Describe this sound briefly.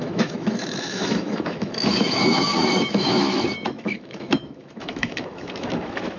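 Sailboat cockpit winch turning with rapid ratcheting clicks of its pawls, in spurts of whirring, as the line is hauled around it to furl the jib.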